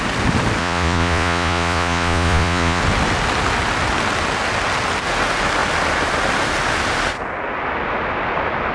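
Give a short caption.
Heavy rain pouring steadily.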